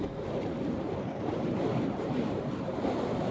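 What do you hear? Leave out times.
Burning fire-spinning wicks swung close past the microphone, a steady rushing whoosh of flame.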